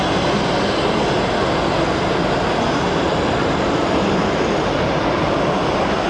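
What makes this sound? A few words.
hall ambience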